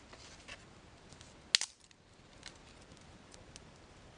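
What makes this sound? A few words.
campfire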